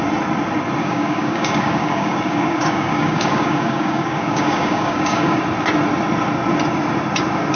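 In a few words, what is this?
spatula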